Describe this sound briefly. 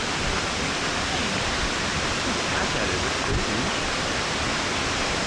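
Steady rushing hiss of Taughannock Creek running low and shallow over its shale bed and a low weir, with occasional low thumps.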